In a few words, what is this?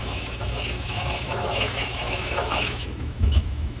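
charcoal pencil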